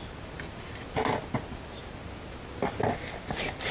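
A few short knocks and clinks of small hard objects being handled, such as tools or screws, with a clatter about a second in and a sharper knock at about three seconds.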